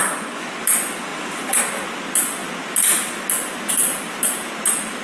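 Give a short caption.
A string of sharp, ringing taps, the first few loud.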